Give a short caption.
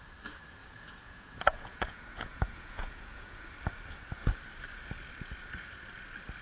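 Bicycle coasting on concrete, its freewheel hub ticking, with scattered sharp knocks and clacks as the wheels lift and drop back onto the ground.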